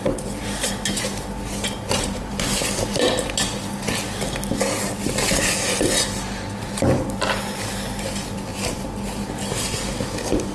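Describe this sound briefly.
Wooden spoon stirring a soft creamed butter-and-sugar mixture in a stainless steel mixing bowl, scraping and knocking against the metal with irregular small clinks.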